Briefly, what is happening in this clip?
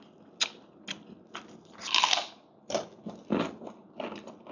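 Close-up biting and chewing of crispy fried pork skin.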